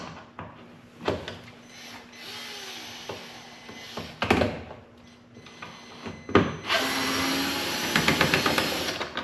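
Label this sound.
power driver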